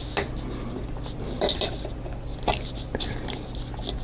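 Five or six short sharp clicks with light scraping as a screwdriver works the anode cap's metal clip loose from the glass of a Macintosh Plus CRT.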